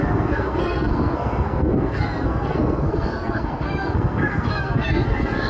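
A flock of gulls calling: many short, overlapping squealing calls, some dropping in pitch, over a steady low rushing noise.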